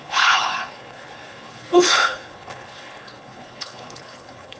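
Two short, sharp breaths through the mouth, about a second and a half apart, from someone eating very spicy noodles, the second starting with a brief voiced 'hah'. A faint click of a fork on the ceramic plate comes near the end.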